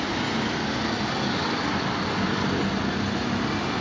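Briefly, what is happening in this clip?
City street traffic.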